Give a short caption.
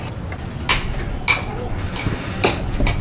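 Wooden workpiece knocking against a wooden workbench as it is handled and turned.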